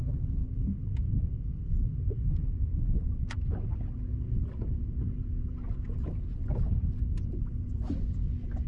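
Lake water lapping and slapping against the hull of a bass boat in a light chop, with a steady low hum underneath and scattered small clicks and knocks.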